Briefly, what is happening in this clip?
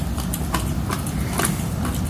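Cane Corso puppy gnawing a bone: irregular wet chewing with teeth clicking and crunching on it.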